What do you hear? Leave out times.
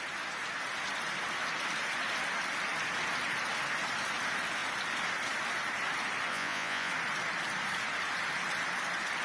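A large congregation applauding in a church.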